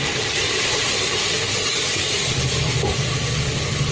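Onion-tomato masala with freshly added ground spices sizzling in hot oil in a pot, the sizzle swelling briefly about halfway through. A wooden spatula stirs and scrapes through the mixture as it fries.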